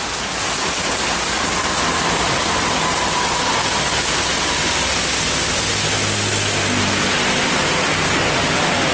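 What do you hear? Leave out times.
Heavy rain falling steadily.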